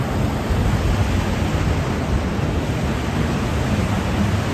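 Steady rushing of a rocky mountain river flowing over stones, an even noise with no breaks.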